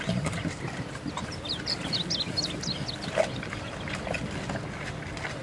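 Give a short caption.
A herd of javelinas (collared peccaries) feeding close by: quiet animal sounds with scattered small knocks.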